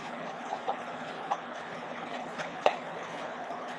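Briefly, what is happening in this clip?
Scattered light clicks and knocks as a screwdriver and hands work at the screws holding the movement inside a wooden cuckoo clock case.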